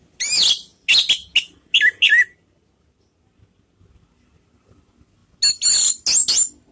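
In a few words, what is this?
thrush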